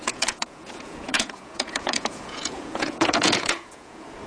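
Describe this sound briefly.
Metal latches of a Singer Featherweight 221K sewing machine carrying case being handled: irregular sharp clicks and short scraping rubs, some of them loud, with brief pauses between.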